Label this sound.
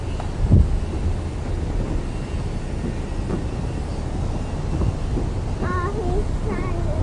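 outdoor ambience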